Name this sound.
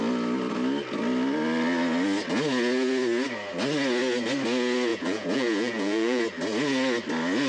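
dirt bike engine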